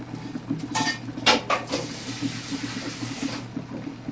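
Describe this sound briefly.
Dishes and metal cookware clattering.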